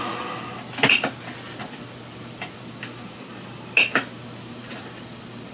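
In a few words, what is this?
click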